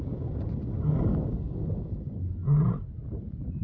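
Lioness roaring: short, deep calls repeated about every one and a half seconds, the loudest near the end.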